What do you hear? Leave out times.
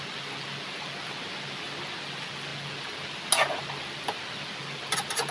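A metal ladle clinks against the side of an aluminium wok while a pot of chicken soup is stirred: scattered sharp taps.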